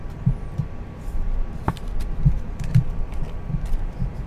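Plastic card sleeves and rigid card holders handled and set on a tabletop: scattered soft knocks and a few sharp clicks, the sharpest about two seconds in.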